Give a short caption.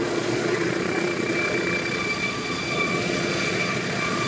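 MD 902 Explorer helicopter lifting off and climbing away: its twin turbines give a steady high whine over the noise of the rotor.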